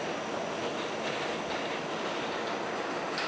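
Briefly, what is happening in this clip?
Westinghouse R68 subway car running, heard from inside the car: a steady, loud rumble of wheels on rail.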